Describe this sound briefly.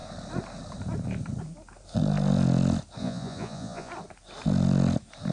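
English Bulldog breathing noisily.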